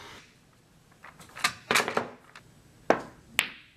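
Pool balls striking one another on a billiard table: a run of sharp clacks, about four in all, the loudest near three seconds in.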